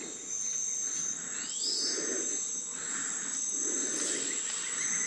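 Insects trilling in the forest: a steady high-pitched whine that stops and starts over a second, continuous one, with a short rising whistle about one and a half seconds in.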